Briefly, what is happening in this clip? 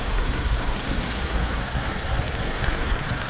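Crickets chirping in a steady run of rapid pulses, with the faint whine of a small electric RC foam plane's motor drifting up and down in pitch, over a low rumble.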